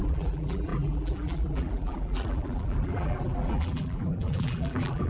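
Heights elevator clattering, with many sharp clicks and knocks over a steady low rumble.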